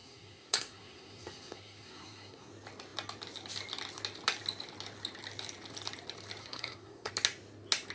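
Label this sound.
spoon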